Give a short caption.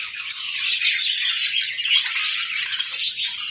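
A flock of budgerigars chattering and chirping, many voices at once without a pause.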